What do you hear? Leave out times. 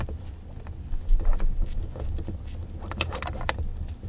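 Double-braid rope rustling and scuffing as it is pulled through and wrapped around the turns of a monkey's fist knot by hand, with scattered light clicks and taps at uneven intervals. Dull low bumps from the handling come and go underneath.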